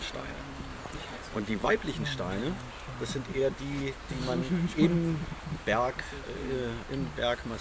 shamanistic chief of a "schwitzhütten" ceremony describes parts of the procedure
soundmap nrw: social ambiences/ listen to the people - in & outdoor nearfield recordings